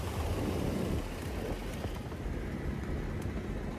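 Chopper motorcycles riding along a city street, their engines running under road noise. The higher hiss drops away about two seconds in.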